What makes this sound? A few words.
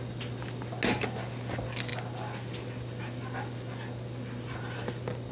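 pen writing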